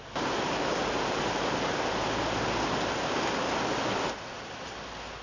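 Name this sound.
rain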